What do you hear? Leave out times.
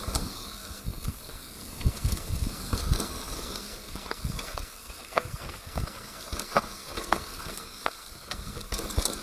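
Mountain bike riding down a dirt trail: tyres rolling over dirt and leaves.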